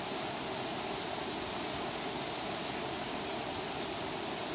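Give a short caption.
Small waterfall pouring into a shallow pool: a steady, unbroken rush of falling water.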